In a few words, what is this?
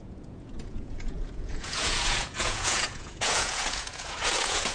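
footsteps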